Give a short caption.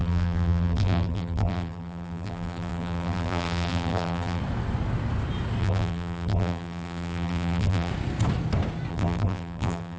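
Cleaver chopping a roasted duck on a round chopping block: sharp, irregular knocks, often in quick runs. Under them is a steady low rumble.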